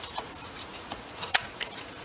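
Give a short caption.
Small metal parts and tools clicking, knocking and scraping against an old Amal monoblock carburettor held in a bench vice as it is dismantled.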